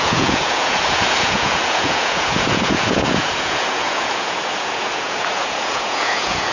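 Ocean surf washing over rocks, a steady rushing noise with a few low rumbles, the loudest about two and a half seconds in.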